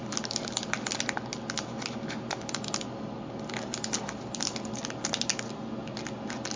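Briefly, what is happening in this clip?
A foil trading card pack wrapper crinkling and crackling as it is handled and torn open by hand. The crackling comes in quick runs.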